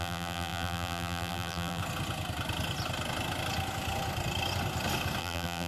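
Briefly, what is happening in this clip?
Kubota M6040SU tractor's diesel engine running steadily at low revs as the tractor creeps along towing a trailer.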